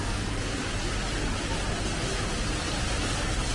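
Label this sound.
rain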